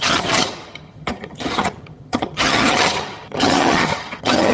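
Power drill/driver run in a series of short trigger bursts, each about a second long, driving in the bolts that hold down a car's center console.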